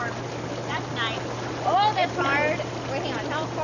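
Inflatable hot tub's air-bubble jets running: a steady rushing, bubbling noise with a low motor hum underneath. Women's voices come and go over it, loudest about one and a half seconds in.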